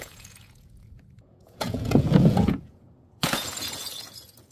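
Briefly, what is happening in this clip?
Glass bottles breaking and shattering, about five separate smashes one after another, each starting sharply and cutting off suddenly.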